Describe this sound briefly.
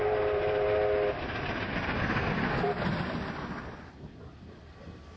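Standard NSWGR five-chime steam locomotive whistles sounding over the steady noise of steam locomotives working a train.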